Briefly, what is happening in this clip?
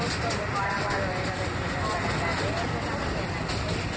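Kawasaki R188 subway car running on elevated track after leaving a station, with a steady noise of wheels on rail and motors.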